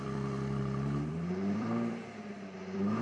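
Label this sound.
car engine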